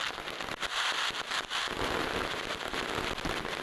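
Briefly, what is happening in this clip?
Fireworks display: a dense, continuous barrage of bangs and crackling from ground-level fountains and aerial shells.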